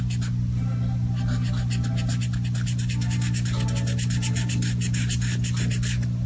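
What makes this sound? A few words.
marker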